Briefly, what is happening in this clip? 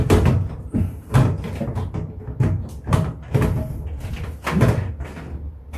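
Irregular plastic clicks, knocks and creaks from a square ceiling sensor light fixture being twisted and pulled loose from its ceiling mount by hand.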